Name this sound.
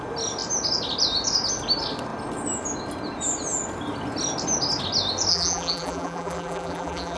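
songbird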